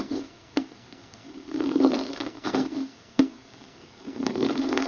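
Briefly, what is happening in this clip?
Blue-bristled toilet brush scrubbing the porcelain bowl of a toilet through foamy cleaner and water, a scratchy swishing.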